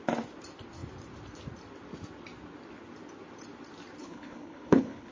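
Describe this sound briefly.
Close-up eating sounds: rice being squished and mixed by hand on a steel plate and chewed, over a steady low hum. Scattered sharp clicks come through.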